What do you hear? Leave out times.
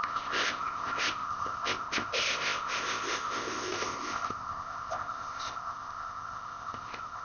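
Paper and cardboard rustling and sliding as a paper inner sleeve holding a vinyl LP is drawn out of its record jacket and laid down, with a few light taps.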